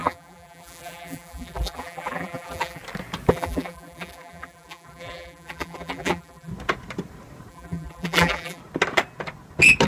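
Scattered light clicks and knocks, with a sharper knock just after the start and another just before the end.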